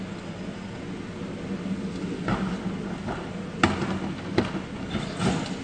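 Rear-loading garbage truck idling steadily while plastic wheeled trash carts are tipped and knocked against the hopper to empty them. Several sharp knocks, the sharpest just past the middle.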